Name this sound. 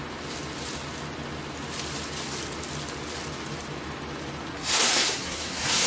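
plastic bag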